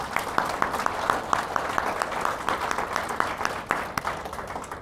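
Audience applauding, with one person's louder hand claps close by standing out at about four a second over the crowd's clapping; the claps weaken near the end.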